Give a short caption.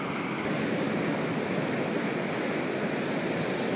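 Ocean surf.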